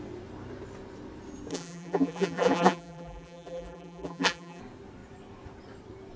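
Cotton fabric rustling and being handled during hand-sewing, with a few short scratchy rustles in the middle, the loudest about three seconds in, over a faint steady hum.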